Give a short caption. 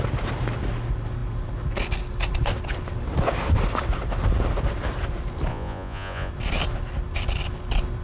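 Scissors snipping through stretchy knit fabric, trimming the edge close to a zigzag stitch.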